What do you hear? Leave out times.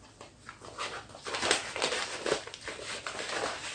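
Loose paper sheets rustling as they are handled and leafed through.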